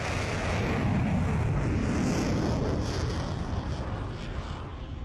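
GAZ Sobol rally van accelerating hard along a dirt track, heard from inside the cabin: a loud, rough rumble of engine, tyres and road noise. It swells about half a second in and eases off slowly toward the end.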